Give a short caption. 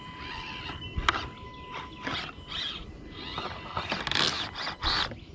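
Axial SCX24 1/24-scale RC crawler climbing over rock.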